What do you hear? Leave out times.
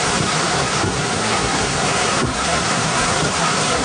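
Tow boat's engine running steadily at speed, with wind buffeting the microphone and the rush of the wake.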